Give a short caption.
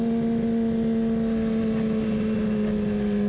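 A racing motorcycle engine running hard.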